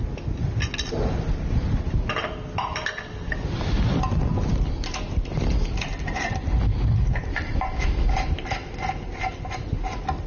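Small metallic clicks, clinks and rattles from hands unscrewing a timing chain guide's bolts and working the guide loose from the front of a Triumph Stag V8 engine block, with low knocks of handling throughout.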